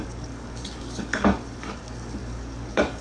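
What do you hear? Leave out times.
Knife and fork clinking and scraping on a plate while cutting up a breaded chicken cutlet.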